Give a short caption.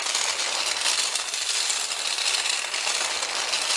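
Battery-powered Daiso toy train, a model of the 883-series Sonic, running along a tatami mat: its small electric motor and plastic gearing make a steady whir.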